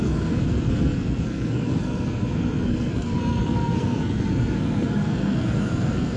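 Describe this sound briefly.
Steady low rumble of a Gyeongui–Jungang Line electric commuter train running, heard from inside the carriage.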